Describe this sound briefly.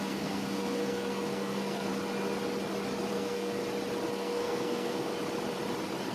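Ship's engine-room machinery running: a loud, continuous hum and rush with a few steady tones that swell and fade.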